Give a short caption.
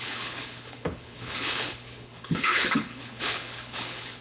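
Scattered clicks and knocks of a screwdriver and plastic housing parts as a Cuisinart drip coffee maker is reassembled.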